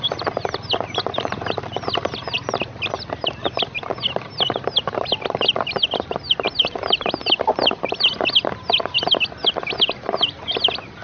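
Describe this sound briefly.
A flock of baby chicks peeping constantly, many high chirps overlapping, while their beaks tap and click on the plastic basin as they peck at feed.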